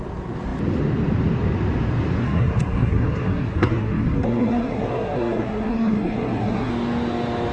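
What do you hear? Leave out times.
A few sharp knocks and rough rustling as sawn rounds of fir trunk are pushed off the top of the tree.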